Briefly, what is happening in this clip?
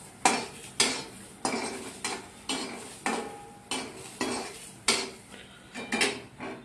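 Steel slotted spoon scraping and knocking against a steel kadhai while green peas are dry-roasted in it.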